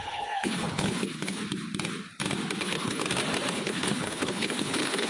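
Firecrackers going off in a rapid, dense crackle, starting about half a second in, with a short break near the middle.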